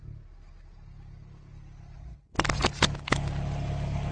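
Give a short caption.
A car's engine runs at low speed with its tyre creeping over soft rubber toys.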